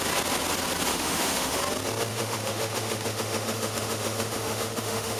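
Motorboat engine running steadily at speed while towing, its drone coming through more plainly from about one and a half seconds in, over the rush of wake water and wind.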